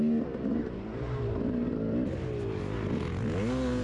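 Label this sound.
dirt bike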